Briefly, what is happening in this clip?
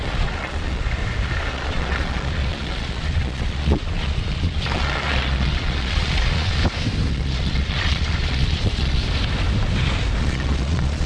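Wind buffeting an action camera's microphone while skiing downhill, with the hiss and scrape of skis on packed snow surging with each turn.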